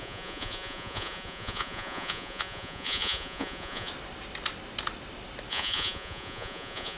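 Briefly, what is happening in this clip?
Computer keyboard keystrokes in short clusters of quick taps separated by pauses, as lines of code are re-indented with the Tab key.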